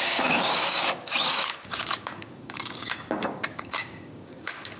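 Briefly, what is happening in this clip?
Cordless drill driving a hole saw through a wooden bottom plate in two short bursts, its motor pitch rising and falling with the trigger.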